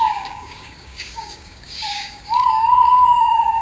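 Tawny owl hooting: a long hoot, a pause broken by a couple of short notes, then a long, slightly quavering hoot.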